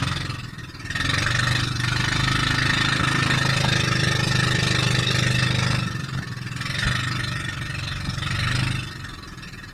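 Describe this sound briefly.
Honda 16 HP double engine of an outrigger boat running steadily under way, a low drone.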